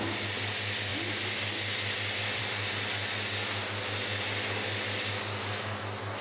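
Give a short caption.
Steady hiss and low hum of room air conditioning.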